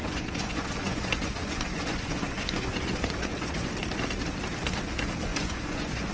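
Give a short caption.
Rain falling steadily on a glass window pane: a constant wash of noise with a low rumble underneath and many small ticks of drops striking the glass.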